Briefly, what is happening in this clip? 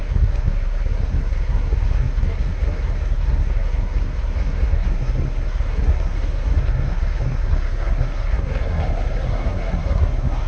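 Steady low rumble of a vehicle engine.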